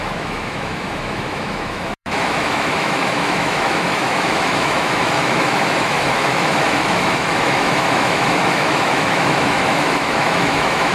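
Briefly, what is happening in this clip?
Steady rushing noise of heavy rain and flowing floodwater.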